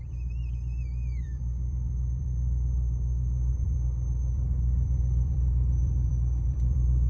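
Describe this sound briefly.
Chevrolet Caprice Classic's engine running with a steady low rumble, heard from inside the cabin as the car moves slowly. A few faint chirps and a couple of sharp clicks sit over it.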